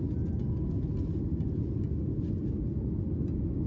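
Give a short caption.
Jet airliner cabin noise heard from a window seat during the climb after takeoff: a loud, steady low rumble of the engines and the air rushing past the fuselage, with faint scattered clicks.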